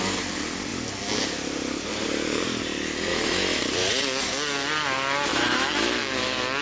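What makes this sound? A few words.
motorcycle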